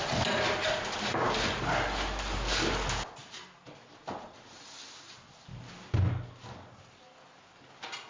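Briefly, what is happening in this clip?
Laminate floorboards being slotted together and knocked into place: a quick run of knocks and clicks.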